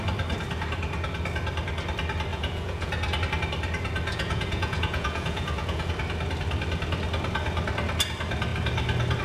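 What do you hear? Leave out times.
Tractor engines running steadily with a low hum.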